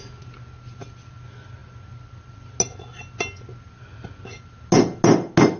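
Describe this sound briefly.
Small hammer striking a cast-iron IHC carburetor mixer body with sharp metal clinks, trying to knock a stuck bit of metal out of a passage.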